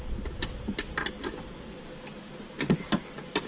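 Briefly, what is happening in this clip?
Scattered clicks and knocks of hand tools and metal parts being handled at a car's rear wheel, with a low rumble of handling noise underneath.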